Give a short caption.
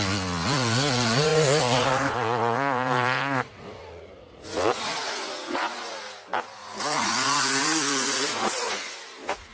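Honda CR500 two-stroke single-cylinder dirt bike engines revving hard and accelerating, the pitch climbing and dropping with each gear change. The sound breaks off abruptly several times as one clip cuts to the next.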